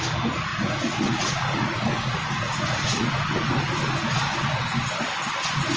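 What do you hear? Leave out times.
Thin Bible pages being leafed through, giving brief soft rustles and ticks, over a steady room hum.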